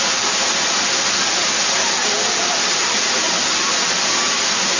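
La Mina Falls pouring into its rock pool: a loud, steady, even rush of falling water.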